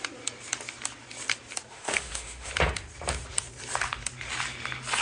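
Footsteps crunching on loose gravel, a run of irregular crunches that comes at about two steps a second from about two seconds in.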